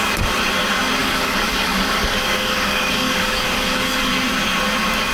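Steady hiss of background noise, with one sharp click about half a second in.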